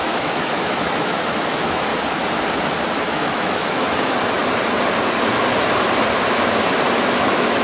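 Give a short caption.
Steady rush of a river running over stones and riffles.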